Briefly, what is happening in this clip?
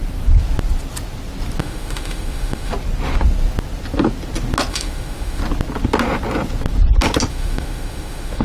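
Repeated sharp clicks of small flush cutters snipping the plastic ties that hold a toy figure in its display box, among low knocks and rustling of the cardboard-and-plastic packaging being handled.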